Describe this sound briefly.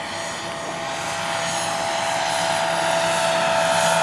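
Turbine-powered RC scale model of a Eurocopter EC120 Colibri helicopter flying: a steady turbine whine over the rotor noise.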